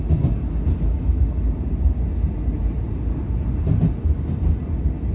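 English Electric Millennium Car tram running along the tramway, heard from inside the car: a steady low rumble of wheels and running gear on the rails.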